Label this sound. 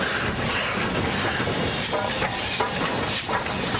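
steam train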